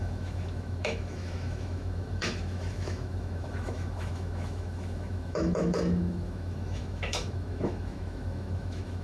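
Kitchen clicks and knocks as spice containers and utensils are handled over a stovetop pan: a few sharp single clicks, and a louder cluster of clattering knocks about halfway through that rings briefly.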